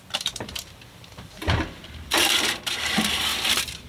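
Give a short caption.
Kitchen handling sounds: a foil-lined baking tray rustling and clinking, with scattered knocks and clicks, as it is slid into a countertop toaster oven.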